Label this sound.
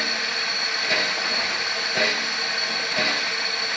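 steam locomotive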